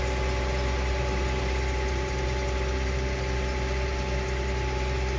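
Crop sprayer's engine running steadily under way, heard from inside its cab: a constant low drone with several steady hum tones.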